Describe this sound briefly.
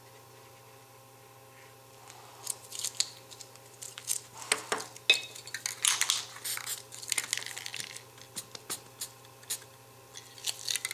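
Aerosol spray-paint cans hissing in short bursts, mixed with the clink and clatter of metal lids and bowls being set down and lifted on the painting.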